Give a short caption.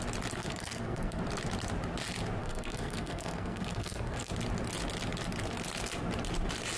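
Hands crumpling and crinkling candy wrappers, first a foil wrapper.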